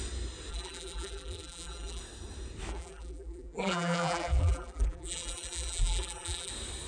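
A man breathing hard and hissing through his nose while exercising, with a short voiced exhale about three and a half seconds in. A couple of dull low thumps follow, from bare feet landing on a wooden floor during the kick and step-over.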